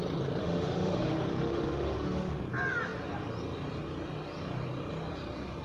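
A crow caws once about two and a half seconds in, over a low rumbling background noise that is loudest in the first half and then fades.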